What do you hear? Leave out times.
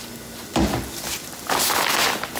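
Cloth wiped by a gloved hand over a non-woven reusable tote bag, making repeated brushing swishes against the fabric.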